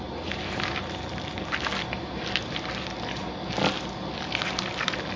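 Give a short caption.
A spatula folding a wet crab-meat and cheese stuffing in a glass bowl: soft irregular squishing with small clicks and scrapes against the glass.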